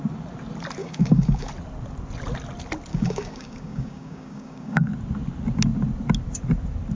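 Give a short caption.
Wind buffeting the microphone on a kayak, with scattered clicks and knocks from handling a fishing rod and reel while fighting a hooked fish.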